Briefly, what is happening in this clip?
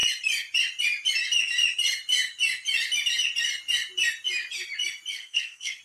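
Barred rail (sintar zebra) calling.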